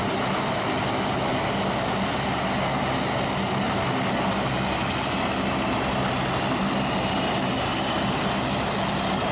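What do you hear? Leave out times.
Lockheed Hercules with all four Allison T56 turboprop engines running on the ground, propellers turning: a steady, loud propeller roar and turbine whine.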